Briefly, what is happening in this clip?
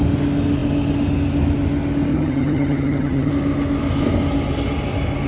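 Steady engine and road rumble of a vehicle cruising along a highway.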